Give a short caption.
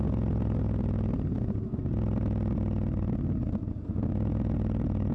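Triumph Scrambler 1200 XC's parallel-twin engine running at low city speeds, its pitch changing with throttle and gear changes.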